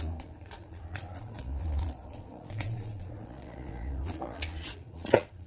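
Small scissors snipping through folded gold laminated paper in a run of short, sharp cuts, with the foil sheet crinkling as it is handled. Two louder snips come near the end.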